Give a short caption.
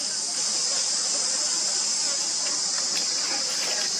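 Steady insect chorus, a continuous high-pitched hiss, with a few faint clicks scattered through it.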